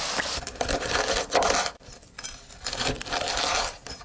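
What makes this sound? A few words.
deep frying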